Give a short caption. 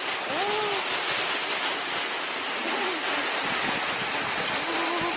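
Small mountain waterfall cascading down a rock face: a steady rush of falling and splashing water close by. Faint voices come through it a few times.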